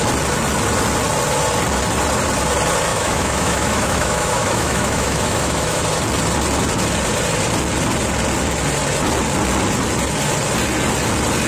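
Dhol-tasha ensemble playing: many large dhol barrel drums struck with sticks together with small tasha drums, a loud, dense, unbroken wall of drumming.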